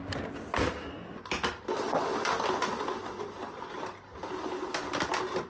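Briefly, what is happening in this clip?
Hard plastic parts of a Dyson DC02 cylinder vacuum, the clear dust bin and cyclone, being handled and fitted together: irregular clicks, knocks and rattles.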